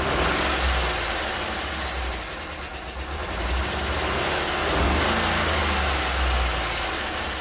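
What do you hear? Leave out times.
Chevy 5.3-litre V8 running rough and pretty loud, still noisy after its collapsed AFM lifters were freed with an air trick; the owner doubts a bad lifter alone would make that kind of noise.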